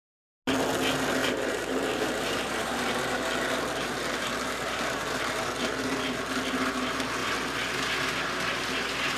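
American Flyer #342 AC 0-8-0 S-gauge steam switcher running under power: a steady whir of its motor and gears with the rattle of its wheels on the track, working hard as it pulls four heavy searchlight cars up a steep grade. The sound starts abruptly about half a second in and cuts off suddenly at the end.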